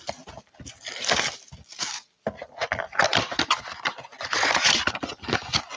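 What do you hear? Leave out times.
Wrapping torn and crinkled off a sealed trading-card hobby box as it is opened.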